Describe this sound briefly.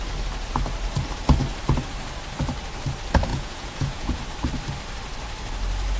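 Scattered, irregular light clicks and taps over a steady faint hiss.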